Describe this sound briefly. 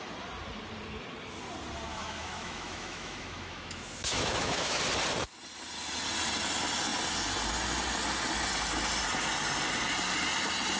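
Table CNC plasma cutter starting a cut.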